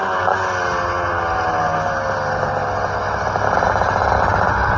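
Two-stroke Vespa with a 144 Quattrini cylinder kit heard from a distance, its engine note falling slowly as it eases off. Two short knocks near the start, and a quick run of ticks about two-thirds of the way through.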